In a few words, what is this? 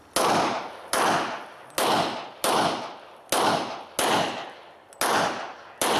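pistol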